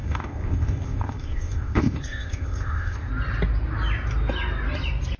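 Crows cawing several times over the second half, over a steady low background. A single sharp knock about one and a half seconds in, from the steel mixing bowl being handled.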